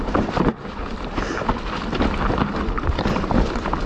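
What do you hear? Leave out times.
Mountain bike riding a rough trail: tyres rolling over dirt and stones, with frequent clicks and rattles from the bike.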